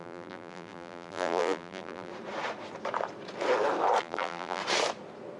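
Zipper of a Stokes water ski vest being hooked and pulled up in a few short zipping strokes, about a second in and again from about three to four and a half seconds in, with a single sharp click near the end.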